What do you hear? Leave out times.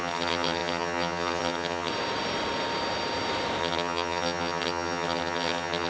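Steady, loud rush of engine and wind noise inside a military cargo aircraft's hold in flight with the rear ramp open, with a constant whine running through it.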